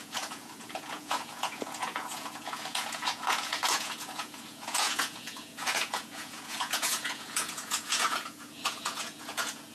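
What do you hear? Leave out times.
Small blind-box toy packaging being opened and handled by hand: crinkling and tearing of the wrapper, with scattered sharp clicks and taps.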